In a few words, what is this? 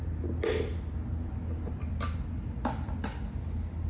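dog claws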